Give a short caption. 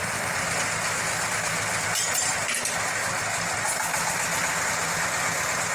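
Small stationary diesel engine running steadily, driving a bore-well drilling rig.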